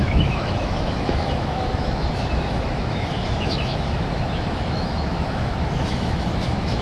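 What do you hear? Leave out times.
Small birds chirping now and then over a steady low background rumble.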